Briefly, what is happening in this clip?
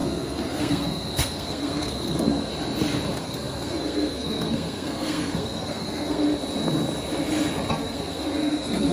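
Shaftless paper tube core cutting machine running, spinning a paper core on its rollers while its double blades cut it into rings. A steady high whine runs under a low, regularly repeating pulse, with a few sharp clicks.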